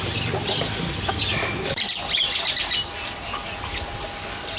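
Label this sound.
bird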